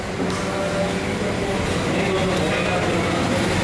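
Steady low mechanical hum with faint background voices.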